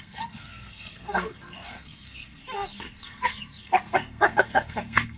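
Barred Plymouth Rock chickens clucking, with a quick run of about six loud short calls between three and a half and four and a half seconds in.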